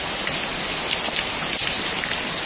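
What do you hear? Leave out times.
Picks and shovels striking gravelly sand and stones while two men dig into the base of a sand bank: scattered sharp clicks and knocks at irregular intervals.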